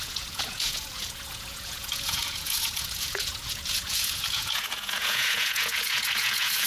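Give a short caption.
Water splashing steadily from a pond fountain, with scattered clicks of handling.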